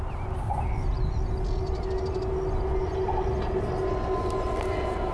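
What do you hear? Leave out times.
An engine running steadily.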